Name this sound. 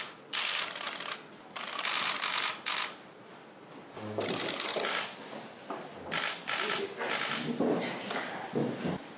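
camera shutter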